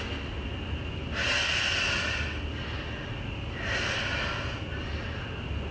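A woman breathing hard through a set of kettlebell goblet squats, with a loud exhale about every two and a half seconds, one per rep.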